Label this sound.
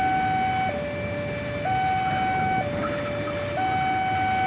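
crossing alarm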